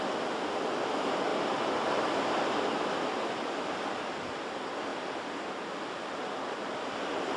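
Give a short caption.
Pacific Ocean surf washing on the shore.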